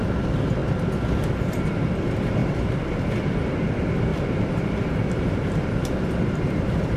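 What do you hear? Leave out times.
Cabin noise of a 100 series Shinkansen running at speed: a steady rush of wheel and wind noise with a faint held whine.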